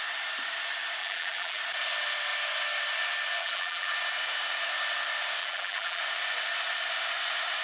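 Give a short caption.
Router spindle of a Lee Hyun multi wood machine running at speed and cutting a slot in a wooden board: a steady high whine with hiss.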